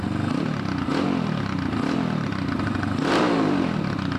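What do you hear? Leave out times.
DHZ Dpro 140 pit bike's four-stroke single-cylinder engine idling and being revved again and again, each blip rising sharply and dropping back to idle.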